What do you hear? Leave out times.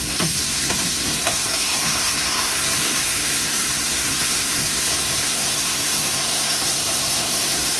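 CNC vertical machining center running with a steady, loud hiss.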